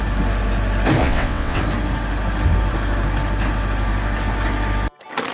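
JCB 3CX backhoe loader's diesel engine running steadily as the backhoe arm digs, with a couple of knocks. It cuts off suddenly near the end.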